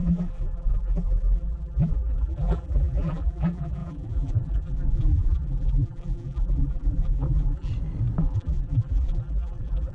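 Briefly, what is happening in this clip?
Car cabin noise while driving: a steady low rumble of engine and road, with scattered light knocks and clicks from inside the car.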